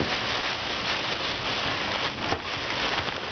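A thin plastic bag and a paper grocery bag rustling and crinkling steadily as they are handled, with a few faint ticks.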